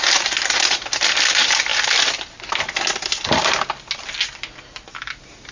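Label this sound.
plastic bag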